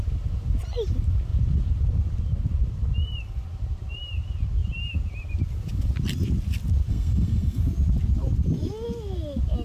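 Wind buffeting the microphone in a steady low rumble, with a few short, high squeaks from a young animal about halfway through and a rising-and-falling animal call near the end.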